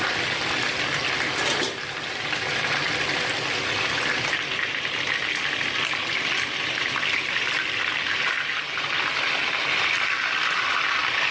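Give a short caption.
Water boiling in a stainless steel pot as chopped Portuguese cabbage (couve penca) is put in and stirred.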